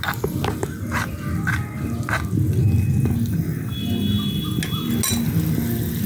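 Small metal spoon stirring in a miniature aluminium pan, giving a string of light clinks and scrapes, the sharpest clink about four and a half seconds in.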